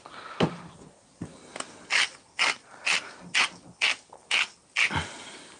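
Glass hand-twisted spice grinder grinding, a crisp crunching scrape with each twist. Two single turns come first, then a run of about seven strokes at roughly two a second.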